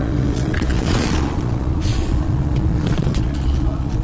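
Steady low background rumble with a faint constant hum, broken by a few light clicks and taps, about a second in and twice a little past three seconds.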